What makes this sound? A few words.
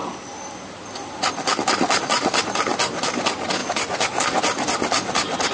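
grater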